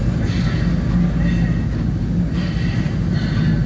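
Steady low engine drone and road rumble of a moving vehicle, heard from on board, with a constant hum underneath.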